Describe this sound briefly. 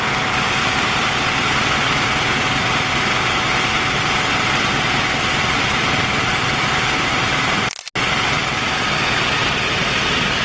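Steady cabin noise of a Helijet helicopter in flight: the drone of engine and rotor.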